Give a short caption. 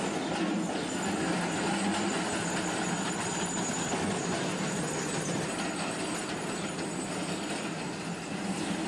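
Vintage streetcar running on street track, its wheels rumbling on the rails.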